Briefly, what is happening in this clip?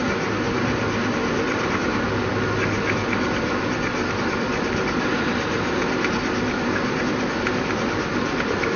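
Damp cotton swab rubbing over the plastic shell of an HO-scale model locomotive, a faint scratchy scrubbing as the weathering wash is wiped back, over a steady hiss of room noise.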